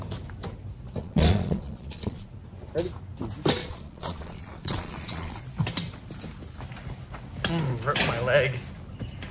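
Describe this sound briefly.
Wheelbarrows loaded with mulch being pushed and tipped: scattered knocks and rattles.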